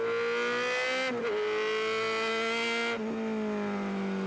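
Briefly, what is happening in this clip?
Kawasaki Z900RS Cafe's 948 cc inline-four engine pulling hard up a winding mountain road, heard from the bike. The engine note keeps changing: it drops sharply again and again as the throttle is rolled off or a gear is changed.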